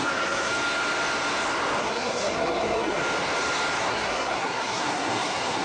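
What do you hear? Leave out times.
Boeing 737-800's CFM56 jet engines running during pushback. A loud, steady rush carries a thin high whine.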